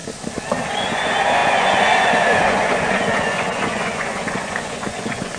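A large outdoor crowd applauding and cheering, swelling about half a second in and slowly fading, heard through an old newsreel sound recording with crackle.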